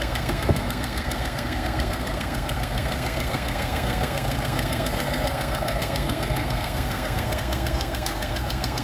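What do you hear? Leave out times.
Tractor diesel engine idling steadily, a low even rumble that holds without revving throughout.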